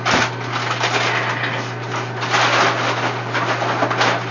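Rustling and crinkling of boxes, packets and a fabric reusable shopping bag as supplies are taken from a cabinet and packed, in several separate bursts.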